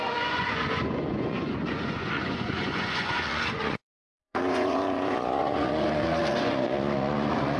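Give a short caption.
Matra 670 race cars' V12 engines running hard past the track.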